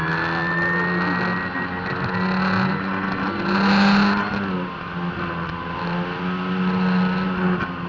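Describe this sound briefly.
Electric motor and propeller of an E-flite Mystique 2.9M RES sailplane running in flight, heard up close on board: a steady whine whose pitch drifts up and down, over wind rushing past.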